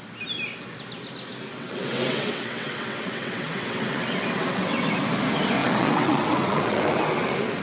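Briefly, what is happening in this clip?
Outdoor garden ambience: a steady high-pitched insect drone.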